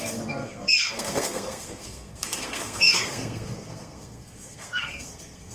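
Indian ringneck parakeets screeching: two sharp, steeply falling shrieks, about a second and a half and three seconds in, with fainter bird calls between.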